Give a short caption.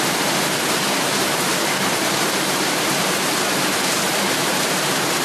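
Heavy rain pouring down steadily: a dense, even hiss that neither builds nor eases.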